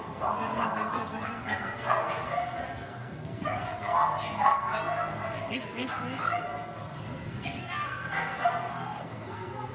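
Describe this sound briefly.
A dog yipping and barking over and over.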